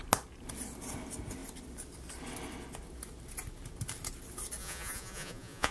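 Small wooden model-kit parts being handled and worked by hand: a few sharp light clicks over soft scraping and rubbing.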